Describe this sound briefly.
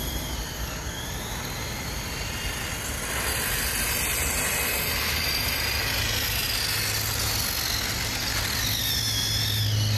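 Small brushed electric motor of a 1/8-scale Tyco RC go-kart whining as it drives, the high whine repeatedly rising and falling in pitch as it speeds up and slows.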